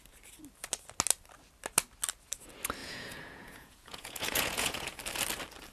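Plastic packaging being handled and crinkled as thread and bead packets come out of a cross-stitch kit. Short sharp crackles come first, then a louder stretch of rustling in the second half.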